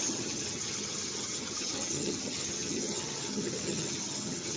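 Mountain stream water rushing and churning steadily into a traditional water-powered rug-washing basin, a 'natural washing machine'.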